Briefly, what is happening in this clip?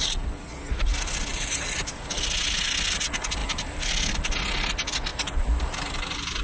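Sandpaper rubbed by hand over the painted metal pedestal base of a barber's chair, scuff-sanding the old paint as prep for spraying.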